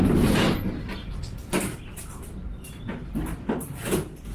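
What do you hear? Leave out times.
Knocks and scrapes of an air-conditioner's plastic indoor unit being laid down onto its cardboard box and shifted by hand.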